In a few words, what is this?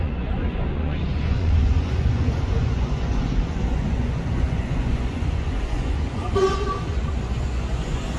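car engine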